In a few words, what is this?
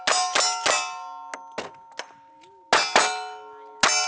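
gunshots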